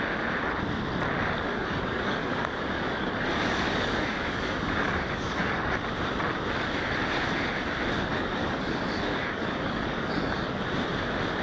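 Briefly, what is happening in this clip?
Steady rush of wind buffeting the microphone of a moving mountain bike, mixed with the tyres rolling over a gravel and dirt track.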